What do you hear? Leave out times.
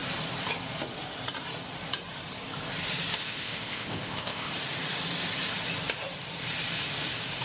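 Chicken pieces sizzling in hot oil in a steel wok over high heat, with a metal spatula scraping and knocking against the wok as it is stirred.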